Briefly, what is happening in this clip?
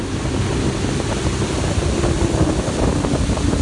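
Bass boat's outboard motor running under way.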